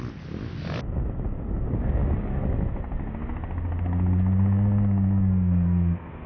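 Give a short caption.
Motocross bike engine revving unevenly, with a couple of sharp knocks, as the bike goes down in a crash. After a cut, a motocross engine accelerates hard along the dirt track, its note climbing and holding high.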